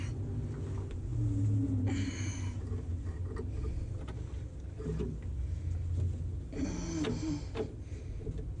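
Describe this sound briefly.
Irregular scraping, rustling and metal clinks of hands and a wrench working at the power-steering hose fittings under a bus chassis. A steady low rumble runs underneath.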